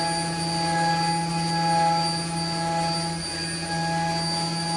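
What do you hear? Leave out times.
Haas CNC mill's spindle at 10,000 rpm driving a 3/8-inch five-flute KOR5 endmill through aluminum at full depth in adaptive clearing, with coolant spraying.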